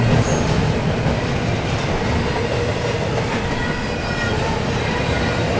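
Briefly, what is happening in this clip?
Double-stack intermodal freight train's well cars rolling past: a loud, steady rumble and clatter of steel wheels on the rails, with faint thin squealing tones from the wheels.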